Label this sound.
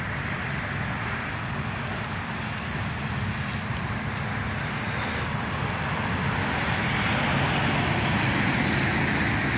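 sprinkler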